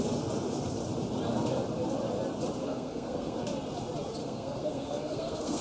Guayaquil Ecuador - Mercado Caraguay
Caraguay Market located in the south of the city of Guayaquil Ecuador. This market is popular for selling seafood.